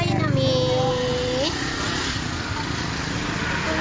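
People's voices, one drawn out into a long held call that rises at its end, over the low running of a small engine that fades out early on.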